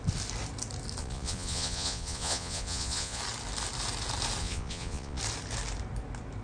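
Plastic bag and bubble wrap crinkling and crackling in the hands as a camera battery is pulled out of its wrapping, in irregular bouts that are heaviest twice mid-way and die away near the end.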